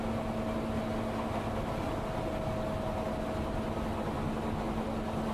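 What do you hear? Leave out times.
Onboard running sound of a Tokyu 8500 series electric train, heard from inside a motor car, running steadily along the line. A steady low hum and rolling noise go on throughout.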